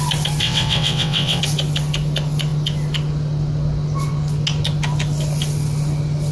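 Brush-tailed porcupine making a quick run of sharp clicks, about four or five a second for some three seconds and fading, with two more near the end.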